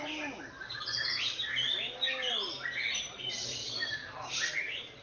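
Many caged songbirds singing over one another in a dense chorus of quick chirps and trills, with two lower rising-then-falling calls in the first half.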